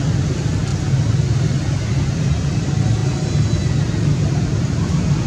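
Steady low rumbling noise with no distinct events in it.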